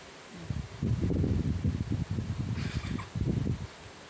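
Muffled rustling and bumping close to the microphone, starting about three-quarters of a second in and lasting about three seconds: handling noise of clothing and hands moving against the recording phone.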